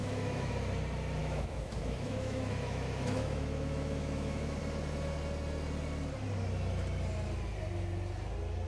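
Toyota 7FGF15 LPG forklift engine running, its pitch rising and falling as the truck works the forks and sets down a pallet, then steadier as it drives off.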